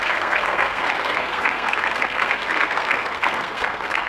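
Theatre audience and cast applauding, many hands clapping at once; the applause begins to die down near the end.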